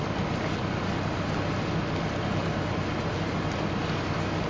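Idling truck engine: a steady low hum with an even hiss over it.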